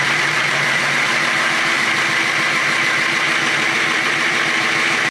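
Ford Super Duty's 6.0 Power Stroke diesel V8 idling loudly and steadily with a steady high-pitched whine over it, running again after its fuel system was primed by key cycling. The sound cuts off abruptly near the end.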